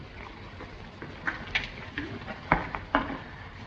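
A few faint, scattered knocks and clicks over the steady hiss of an old film soundtrack, about four of them spread through the middle and later part.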